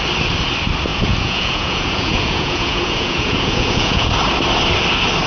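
Distant, steady rumble and hiss of a Boeing 747-200 freighter's four jet engines as it climbs away after takeoff, growing slightly louder near the end. Wind buffets the microphone with scattered low thumps.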